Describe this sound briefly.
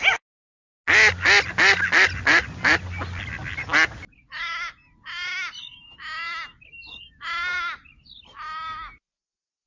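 A string of different animal calls cut one after another.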